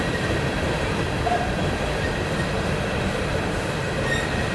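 Empty coal hopper cars rolling past on the rails: a steady rumble of freight car wheels over the track.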